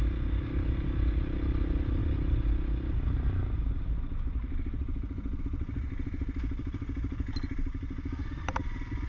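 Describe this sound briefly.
Honda CRF300L single-cylinder engine running at a steady cruise on a gravel road, with a heavy low rumble of wind and tyres and a few sharp ticks.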